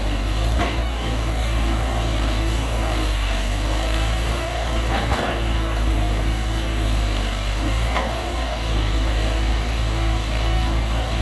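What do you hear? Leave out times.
Heavy diesel earthmoving machinery running steadily: the engines of an excavator loading a dump truck.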